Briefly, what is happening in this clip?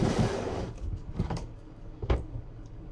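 Cardboard trading-card case being opened and its hobby boxes taken out and set down on a table: scattered knocks and rustles.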